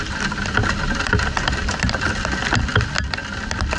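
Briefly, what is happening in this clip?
Rain falling steadily during a thunderstorm, with many sharp drops ticking close by.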